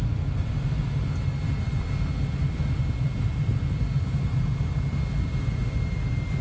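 Twin turbocharged six-cylinder piston engines of a Cessna 340, heard from inside the cabin as a steady low drone with a faint high whine, during the landing rollout on the runway.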